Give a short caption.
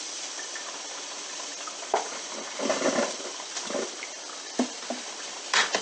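Handling a plastic creamer bottle with a flip-top cap and pouring creamer into a coffee mug.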